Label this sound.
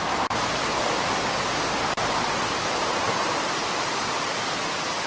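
stream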